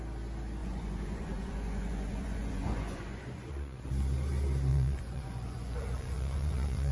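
Ambulance engine running at a steady low idle, then revving louder from about three and a half seconds in as the ambulance pulls out of the station bay.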